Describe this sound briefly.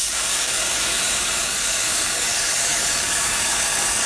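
Gas torch flame hissing steadily as it heats a copper refrigerant line joint for soldering; the hiss starts suddenly at the outset and holds an even level.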